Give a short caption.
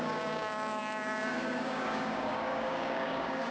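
Historic race cars passing at speed one after another, their engines at high revs. Pitch rises and falls as each car goes by and shifts gear, with overlapping engines in places.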